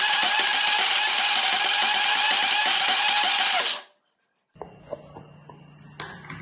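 Electric mixer grinder with a steel jar running at full speed, grinding soaked rice, grated coconut, black pepper and cumin into a coarse batter; the motor cuts off about four seconds in. A few faint clicks follow as the jar's lid is handled.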